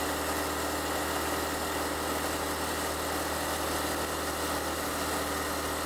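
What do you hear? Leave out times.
Honda Cross Cub CC110's small single-cylinder four-stroke engine running steadily at cruising speed, heard from the saddle through binaural microphones, over a steady rush of wind and road noise.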